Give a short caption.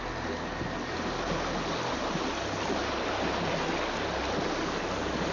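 River water rushing over a shallow rocky riffle around a drifting inflatable boat, a steady rushing noise.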